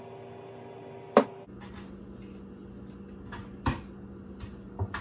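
Kitchen-counter handling while seasoning chicken in a metal baking pan: one sharp knock about one and a half seconds in, then a few softer knocks and taps. A steady low hum sits underneath.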